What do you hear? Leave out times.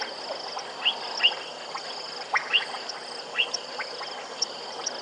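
Frogs calling.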